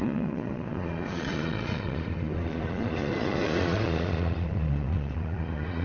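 Double-stack container train rolling past at speed: a steady roar and rumble of steel wheels on rail, swelling slightly about four seconds in.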